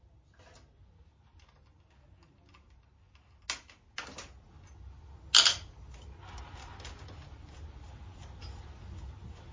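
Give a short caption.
Scattered clicks, knocks and clinks of metal parts being handled on a miter saw as its blade is swapped for an abrasive cut-off disc.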